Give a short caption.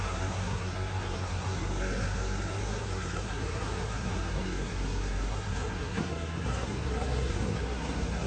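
Diesel engine of an Escort Hydra crane running steadily during the lift of an overturned combine harvester.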